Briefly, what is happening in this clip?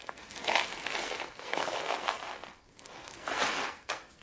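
Rock salt poured from a cardboard box onto ice in a plastic bag, a grainy rattling hiss in several pours with short breaks between, along with the plastic bag crinkling.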